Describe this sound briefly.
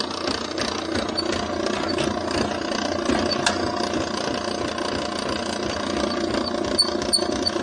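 Powered drain snake running, its spinning cable being fed into a kitchen sink drain line to clear a clog.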